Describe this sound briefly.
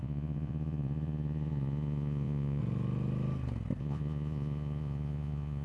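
Triumph Speed Twin's parallel-twin engine running at low revs with even firing pulses.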